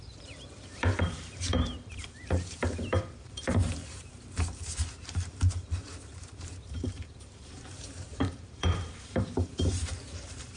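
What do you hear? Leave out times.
Bread dough being flattened and rolled by gloved hands on a wooden board: soft rubbing and patting, with a few sharp knocks on the wood.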